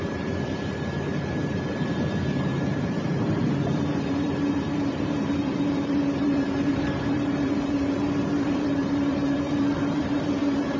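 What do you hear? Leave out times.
Ring rolling machine running as it rolls a red-hot forged steel ring: a steady mechanical drone with low hums.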